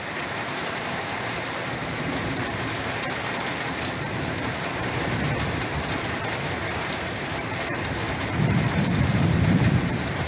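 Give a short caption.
Heavy rain and wind in storm-tossed pine trees, a steady hiss throughout.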